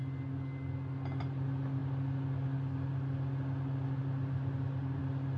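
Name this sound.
pot lid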